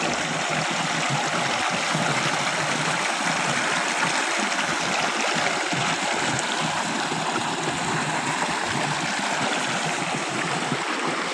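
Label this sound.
flowing water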